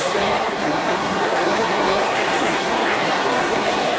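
Steady chatter of many voices at once, echoing in a large sports hall.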